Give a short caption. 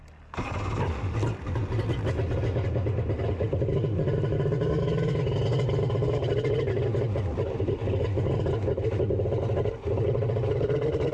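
Kawasaki X2 stand-up jet ski with a rebuilt 1100 three-cylinder two-stroke engine, running under way on the water.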